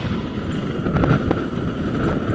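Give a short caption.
Single-cylinder dual-sport motorcycle engine running while riding over a rough, rocky gravel track, with wind buffeting the microphone and scattered knocks from stones and the suspension.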